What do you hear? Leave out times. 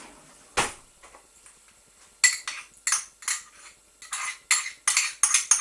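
A metal teaspoon scraping and clinking against a small pot, over and over, as pesto is scooped out onto a bowl of pasta.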